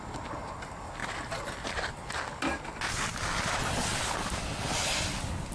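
Wood campfire crackling with sharp, scattered pops. About halfway through, a louder, steady rushing hiss joins in.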